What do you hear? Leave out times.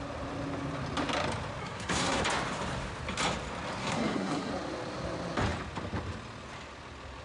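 Automated side-loader garbage truck at work with its engine running.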